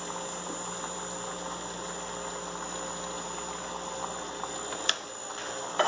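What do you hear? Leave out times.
Vegetables and fish sizzling faintly in a very hot clay pot: a steady low hiss.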